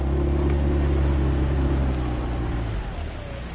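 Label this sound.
outboard motor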